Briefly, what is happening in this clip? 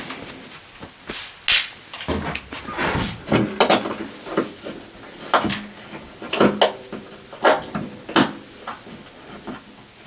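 Irregular clicks and knocks of a screwdriver and metal shelf hardware being worked by hand at a wall-mounted shelf.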